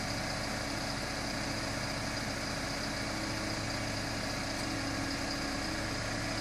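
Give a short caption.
A refuse truck's diesel engine idling steadily.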